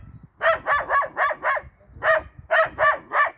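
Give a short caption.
A dog barking in quick runs of four to six barks.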